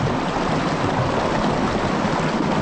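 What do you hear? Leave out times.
Shallow creek water running over rocks, a steady rush of flowing water.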